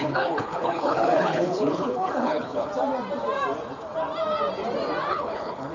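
Several people's voices talking and calling over one another, overlapping so that no words stand out.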